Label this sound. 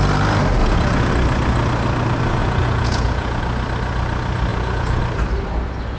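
car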